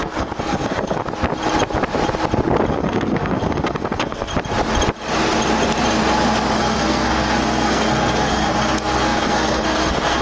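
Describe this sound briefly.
Steady road and engine noise heard from inside a moving vehicle at highway speed, with a few steady hum tones.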